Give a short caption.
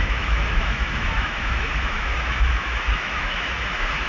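Steady hiss of water running down an open fibreglass water slide, with wind rumbling on the microphone.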